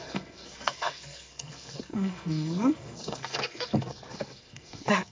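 A woman's wordless, drawn-out vocal sounds, each dipping and rising in pitch, twice and then once briefly near the end, with light rustling and small clicks as newborn rabbit kits are handled and set into a straw-and-fur nest box.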